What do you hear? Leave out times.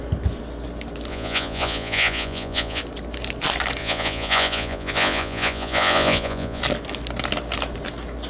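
Foil wrapper of a 2018 Panini Luminance football card pack crinkling and tearing as it is opened by hand, with sharp clicks and rustles from the cards being handled.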